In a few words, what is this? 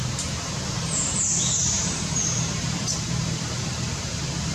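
traffic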